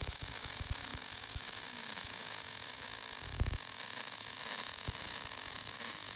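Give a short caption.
Semi-automatic wire-feed welder arc crackling and hissing steadily while it runs a weld along the seam between two steel floor plates.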